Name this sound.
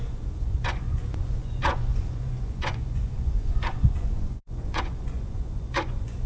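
clock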